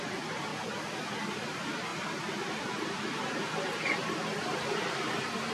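Steady outdoor background noise, an even hiss, with one brief faint high chirp about three and a half seconds in.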